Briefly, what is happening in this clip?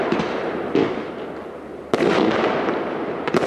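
Professional aerial fireworks display: a rapid, irregular series of shell bursts, each bang trailing off in an echo.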